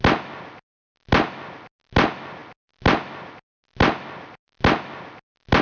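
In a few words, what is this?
impact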